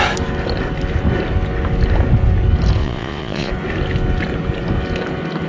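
Wind on the microphone and water moving against a plastic sit-on-top kayak, a steady low rumble with small knocks, opening with a short loud hiss.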